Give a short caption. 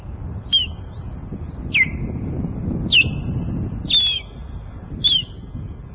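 Osprey calling from the nest.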